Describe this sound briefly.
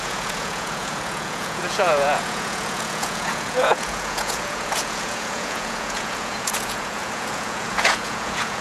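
Steady road traffic noise from cars passing on a city street.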